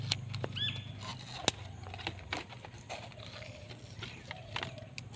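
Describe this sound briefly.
Clear plastic grafting tape crinkling and crackling in irregular sharp little clicks as it is stretched and wound around a freshly made mango graft to seal it.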